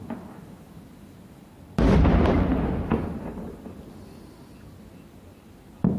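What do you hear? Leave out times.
Aerial firework shells bursting.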